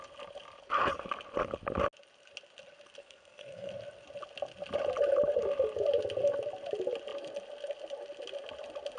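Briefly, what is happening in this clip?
Water rushing and bubbling around an underwater camera as a diver swims, over a steady hum.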